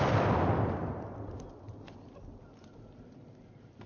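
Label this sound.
rifle shot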